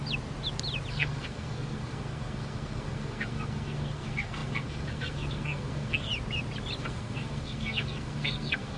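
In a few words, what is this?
chicken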